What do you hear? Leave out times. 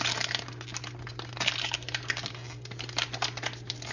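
Foil booster pack wrapper crinkling and crackling in irregular bursts as fingers work at its crimped top seal to open it.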